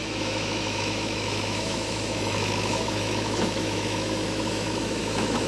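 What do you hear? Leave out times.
JCB 3DX backhoe loader's diesel engine running steadily, with a few scattered knocks and clatters.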